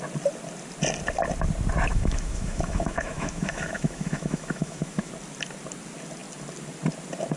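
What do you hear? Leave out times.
Underwater sound picked up by a submerged camera: scattered clicks and crackles throughout.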